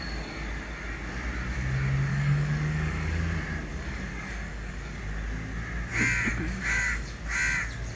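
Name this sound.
crow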